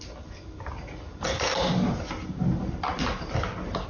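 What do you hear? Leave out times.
Small metal hardware, washers and nuts, clinking and being handled.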